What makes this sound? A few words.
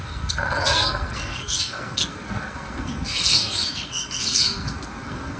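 lovebird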